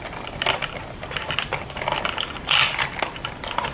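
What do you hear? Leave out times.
Small clicks, taps and rattles of hand tools and plastic and metal RC car parts as a hex driver and nut driver fit parts back onto the front end of an RC buggy chassis.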